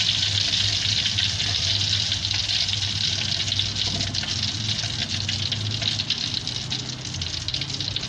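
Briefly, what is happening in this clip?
Sliced garlic deep-frying in hot oil in a wok, a steady sizzle.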